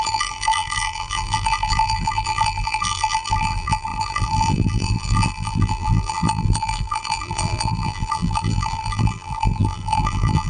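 A flock of sheep and goats with many neck bells clanking and ringing together, mixed with bleating.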